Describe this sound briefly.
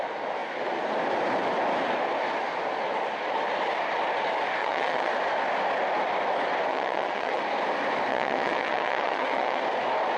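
Patna Sampoorna Kranti Express passing through at high speed: a loud, steady rush of coaches and wheels on the rails.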